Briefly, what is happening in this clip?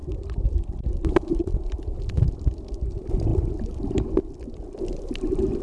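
Muffled underwater noise picked up by a submerged camera: a low, wavering rumble and gurgle of moving water, with scattered sharp clicks.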